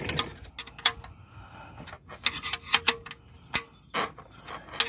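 Wrench working the oil drain plug on a car's steel oil pan, giving scattered light metallic clicks and taps, roughly one every half second.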